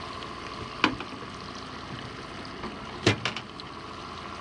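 Boat's outboard motor running steadily while trolling, with two sharp knocks of gear against the boat, one about a second in and a louder one about three seconds in.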